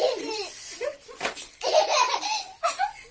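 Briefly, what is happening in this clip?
People laughing in short bouts.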